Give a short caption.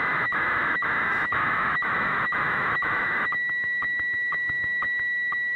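Shortwave radio receiving an HF radiofacsimile (weather fax) broadcast.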